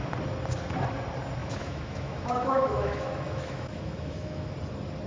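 Steady low room noise in a large air-supported sports dome, with a short, distant voice speaking about two and a half seconds in and a few faint ticks.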